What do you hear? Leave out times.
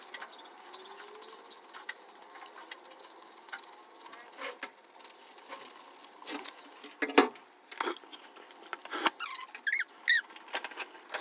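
Handling and brushing of a paper mâché ball.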